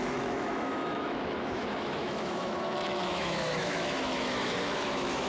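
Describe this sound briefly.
Race cars passing at speed one after another, each engine note falling in pitch as the car goes by, with no break in the stream of cars.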